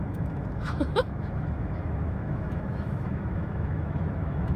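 Steady low road and engine rumble inside a moving car's cabin. About a second in, a brief rising vocal sound from a person.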